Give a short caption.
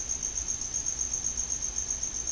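An insect trilling steadily on one high, finely pulsing note, over a faint low hum.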